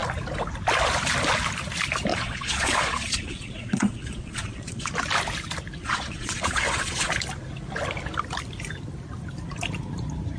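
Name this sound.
water splashing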